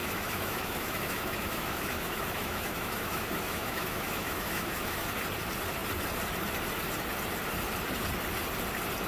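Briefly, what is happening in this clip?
Steady rain falling in a sunshower, an even hiss of drops with faint scattered ticks.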